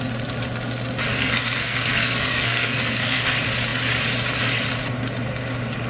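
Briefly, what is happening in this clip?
Kimchi fried rice sizzling in a frying pan as it is stirred with a spatula.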